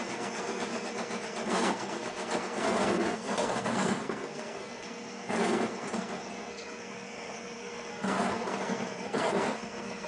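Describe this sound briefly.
Ridgid K-50 sectional drain machine running, its spinning cable fed by hand down a floor drain. The cable knocks and clanks irregularly in the pipe as it clears tree roots from the clay sewer line.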